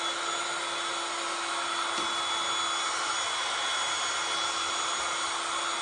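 Small electric air pump running steadily as it inflates a balloon: a loud rush of air under a steady motor whine. It drops out for an instant near the end.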